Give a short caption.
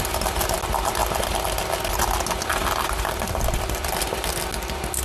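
Rapid small clicks and taps of a precision screwdriver working on the screws of a phone's metal mid-frame.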